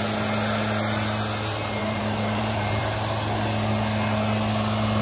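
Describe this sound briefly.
Backpack leaf blower's two-stroke engine running steadily at high speed, with the rush of its air blast.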